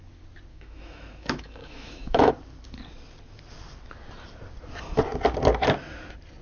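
Craft tools being handled on a cutting mat: a pair of scissors laid down and a bone folder picked up, giving a few light clicks and taps, the sharpest knock about two seconds in and a cluster of taps near the end.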